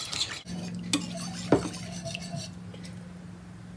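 A spoon stirring and scraping around a white ceramic mixing bowl, with light clinks, as gelatin powder is dissolved in hot water. The stirring is busiest in the first couple of seconds, then grows sparse.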